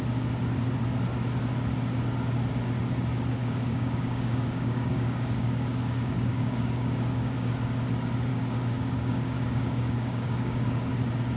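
A steady low hum that stays even throughout, with no other sounds.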